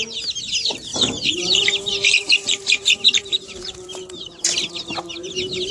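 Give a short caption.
A flock of chicks peeping continuously.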